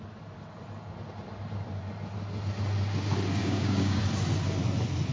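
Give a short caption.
Südostbahn Stadler FLIRT electric multiple unit passing close by: a rumble of wheels on rail with a steady low hum.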